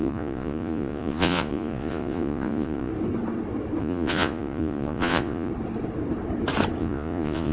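Four sharp metallic clicks, spaced one to three seconds apart, from a square steel tubing frame being handled on a steel welding table. A steady low workshop hum runs underneath.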